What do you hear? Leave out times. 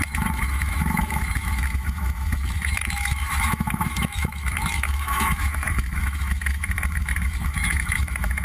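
A mountain bike rolling over a dry dirt trail, heard from a camera mounted on the rider or bike: a steady rumble of tyres and rushing air on the microphone.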